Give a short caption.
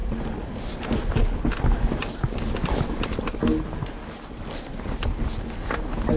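Mountain bike clattering over rocks and roots on a descent, a quick irregular run of knocks and rattles from the tyres, chain and frame, with wind rumbling on the microphone.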